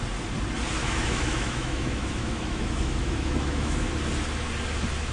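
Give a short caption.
Car cabin sound while driving on a wet road: a steady low rumble with tyre hiss from the wet asphalt.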